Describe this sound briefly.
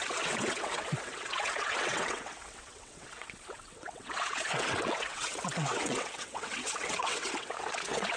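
Muddy shallow water sloshing and splashing as a man's hands and arms churn through the mud, groping for catfish.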